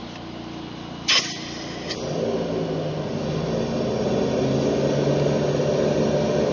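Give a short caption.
Hydro jetter's engine and pump running steadily.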